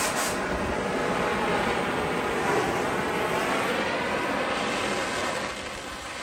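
Oxy-fuel torch with a cutting nozzle, its flame blowing steadily against steel tubing to heat one spot red hot for heat straightening. It gets somewhat quieter near the end.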